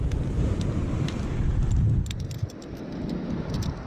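Wind buffeting the microphone, then from about two seconds in a run of sharp metallic clicks: trad climbing gear (nuts and carabiners on a harness rack) clinking and jangling as it is handled.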